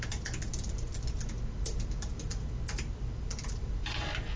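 Computer keyboard being typed on: a run of quick, irregularly spaced key clicks as a short phrase is entered.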